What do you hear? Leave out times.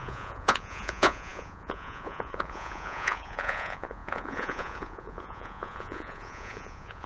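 Screws and small hardware being handled and sorted through: irregular sharp clicks and clacks over a low scraping noise.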